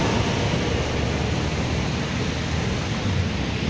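Muddy floodwater rushing and churning across a flooded street in the wake of a car driving through it: a steady rushing noise that eases a little after the first second.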